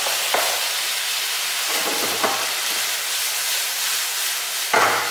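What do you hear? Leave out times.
Squid and chicken pieces sizzling in oil in a non-stick frying pan.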